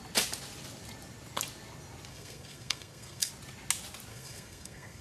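Machete chopping into a sapling to cut off a branch: about five sharp strikes at irregular intervals.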